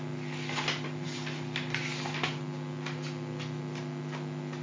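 Steady low electrical hum, with a few short, soft scratchy noises between about one and two and a half seconds in.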